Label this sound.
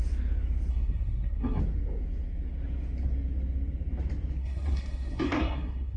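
elevator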